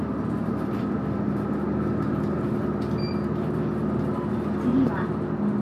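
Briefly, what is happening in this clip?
Inside a moving bus: the engine and drivetrain run with a steady low hum and road noise.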